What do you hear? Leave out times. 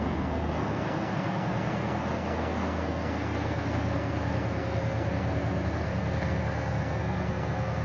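Small diesel shunting locomotive's engine running steadily as it moves along the track, with a constant low engine note.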